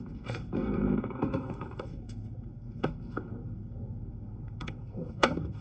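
A household sewing machine runs for about a second near the start as it finishes a top stitch. A few sharp scissor snips follow as the thread is cut, the loudest one near the end.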